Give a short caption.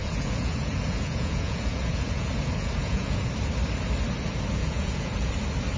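Water pouring over a concrete weir and churning in the channel below: a loud, steady rush of falling water.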